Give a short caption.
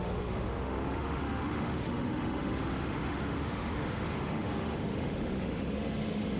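Sportbike engine on the track at speed, its pitch climbing hard and dropping again several times as it accelerates out of corners and slows for the next, with a steady rush of wind noise over it.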